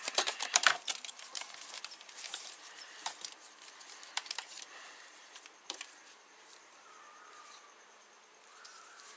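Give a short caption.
Wiring and plastic parts being handled by hand.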